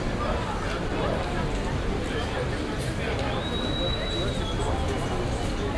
saint remy de provence, market
On the weekly market in between the market stalls that are distributed all over the street and square. The sound of the general atmosphere and a whistling marketeer.
international village scapes - topographic field recordings and social ambiences
Saint-Rémy-de-Provence, France